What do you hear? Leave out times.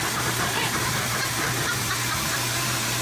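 Pet blow dryer running steadily: a constant rushing hiss of air over a low motor hum.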